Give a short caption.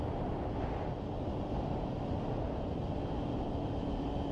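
Honda CB600F Hornet's inline-four engine running at a steady road speed, with heavy wind rush on the bike-mounted camera microphone. The engine note drifts slowly.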